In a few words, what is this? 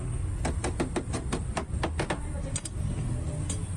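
knocking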